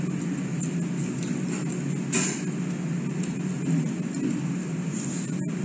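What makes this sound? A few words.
background hum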